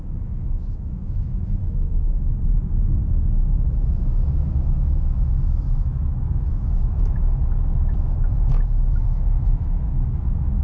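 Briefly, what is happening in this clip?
Hyundai Santa Fe V6 accelerating, heard from inside the cabin.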